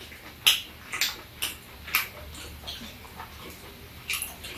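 Eating sounds: irregular sharp clicks and smacks of chewing, with a metal spoon working in a small ceramic bowl of rice.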